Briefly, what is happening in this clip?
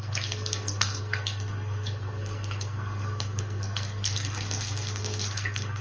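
Seeds crackling and sizzling in hot oil in a kadhai as a spoonful is tipped in, with many sharp pops over a hiss and a steady low hum.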